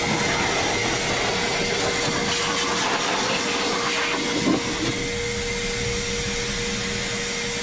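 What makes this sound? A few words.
vacuum cleaner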